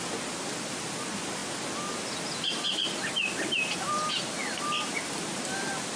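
Birds chirping faintly outdoors: a quick run of short, high chirps and a few lower whistled notes in the middle, over a near-silent background hiss.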